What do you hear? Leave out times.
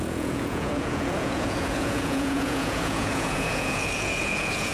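Diesel trucks passing on a highway while a container freight train rolls by, a steady heavy rumble of engines, wheels and wagons.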